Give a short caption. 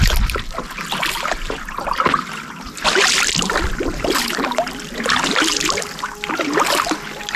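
Canoe paddle strokes.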